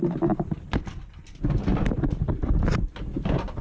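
Handling noise from a camera being picked up and carried: a low rumble of rubbing on the microphone, broken by repeated knocks, with a sharp one about a second in.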